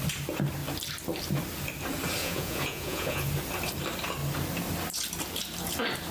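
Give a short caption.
Close-miked wet eating sounds: chewing with the mouth full, with fingers tearing apart soft, saucy chile relleno and baked tilapia, full of small wet clicks.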